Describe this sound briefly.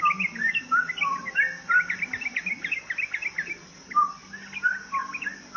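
Yellow-vented bulbuls (trucukan) chattering: a dense, unbroken run of short, quick bubbly chirps and calls, over a steady high-pitched hiss.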